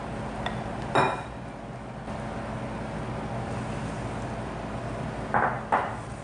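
A silicone spatula scrapes and folds in glass mixing bowls, with a sharp ringing glass clink about a second in and two knocks near the end, over a steady background hum.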